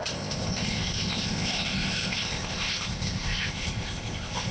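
Electric arc (stick) welding crackling and sizzling as a bracket is welded onto a steel tractor bumper, running for about three seconds before the arc stops.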